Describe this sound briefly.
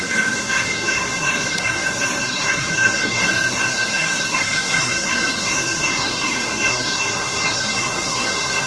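Railroad grade-crossing warning bell ringing steadily while a commuter train approaches the crossing.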